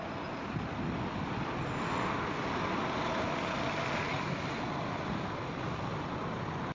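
City bus engine running with the steady rumble of street traffic, heard while boarding at the door and stepping inside. The sound drops out completely for a moment near the end.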